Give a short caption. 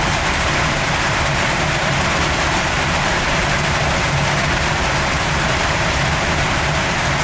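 Steady rain falling, a continuous even hiss with no single drops or other events standing out.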